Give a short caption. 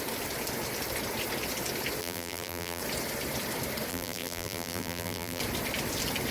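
Heavy downpour during a thunderstorm: a steady hiss of rain with the patter of many drops.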